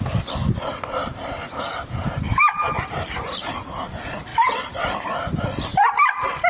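Seven-month-old German Shepherd puppy giving short, high-pitched yips: one about two and a half seconds in, another about two seconds later, then a quick run of them near the end, with scuffling between.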